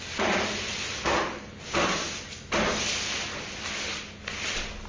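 Four loud, sharp knocks or slaps on a hard object, about three-quarters of a second apart, followed by softer handling noise, over a steady low hum.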